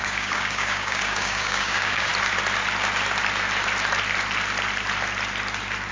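Audience applauding: a dense patter of many hands clapping that builds over the first couple of seconds and then slowly dies away.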